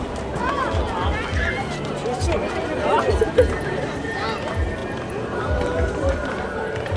National amusement park, Ulaanbaatar, Mongolei - stairs in the amusementparc
children's day, opening of the amusement park, stairs from the cafe the entrance in the parc